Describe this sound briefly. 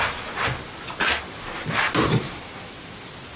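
Soft footsteps across a bathroom and a wall cabinet above the sink being opened, with a few scattered knocks and clicks as things are moved about inside.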